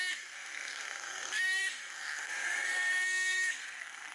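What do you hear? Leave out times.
HPI Savage X RC monster truck's F4.6 nitro engine, a small two-stroke, being broken in: it revs in repeated short throttle bursts, about ten of them, with a couple of longer held runs, and falls back to a lower buzzing idle between them.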